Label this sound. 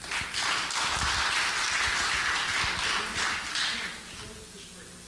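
applause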